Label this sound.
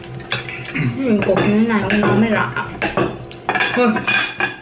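cutlery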